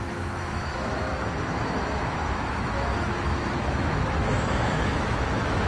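A steady motor-vehicle rumble with a rushing noise over it, growing slowly louder.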